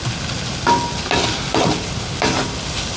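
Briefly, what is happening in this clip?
Onions, peppers and ground spices frying in a cast-iron pot, the spices being toasted, with a steady sizzle. A spatula stirs and knocks against the pot.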